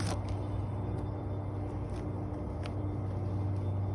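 A steady low mechanical hum with a faint higher tone over it, and a few faint light clicks scattered through it.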